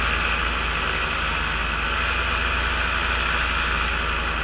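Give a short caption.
Paramotor engine and propeller running steadily in flight under a strong, even rush of air noise. The engine's pitch wavers slightly now and then.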